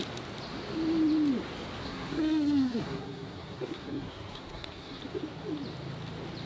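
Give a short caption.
Bird calls.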